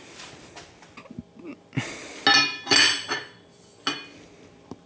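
A steel bridge tool made from leaf spring clinking against an anvil as it is handled: several metallic knocks with a short ring, the loudest about three seconds in.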